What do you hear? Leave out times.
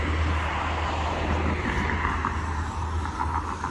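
Road traffic passing.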